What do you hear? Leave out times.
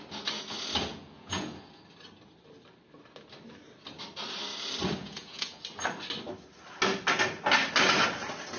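Irregular clatter of knocks and scrapes from objects being handled, coming in clusters with short pauses between them.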